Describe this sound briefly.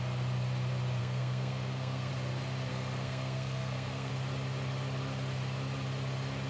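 Kawasaki ZX-6R inline-four sport-bike engine idling steadily through its exhaust.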